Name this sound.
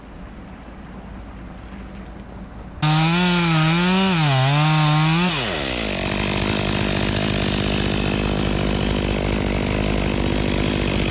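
chainsaw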